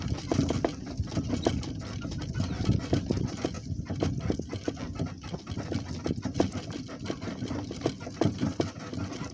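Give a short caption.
A donkey and a person walking over farm ground: irregular footfalls and rustling over a steady low rumble on the microphone.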